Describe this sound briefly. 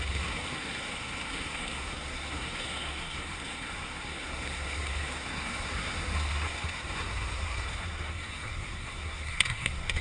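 Go-kart engine running as the kart laps an indoor track, a steady low rumble that shifts in pitch with the throttle.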